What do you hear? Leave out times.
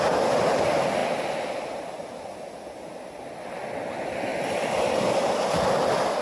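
Small waves breaking and washing up a sandy beach.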